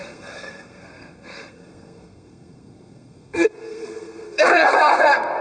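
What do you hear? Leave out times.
A young woman's soft sobbing breaths.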